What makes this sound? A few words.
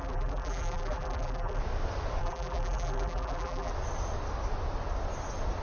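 siren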